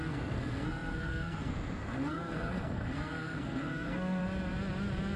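Dirt kart engine racing, heard onboard: its pitch climbs and drops again and again as it revs up and backs off, over a steady rush of noise, with other karts' engines close by. It holds a steadier note for the last second or so.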